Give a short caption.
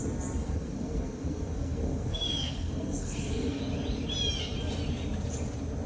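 Steady outdoor background noise, low in pitch.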